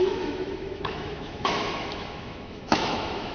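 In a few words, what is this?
badminton racket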